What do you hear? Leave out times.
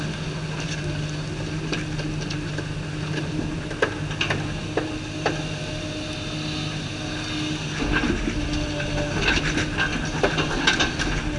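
Komatsu 350 excavator's diesel engine running at a steady pitch, heard from inside the cab while the machine digs. Scattered knocks and clicks ride over it.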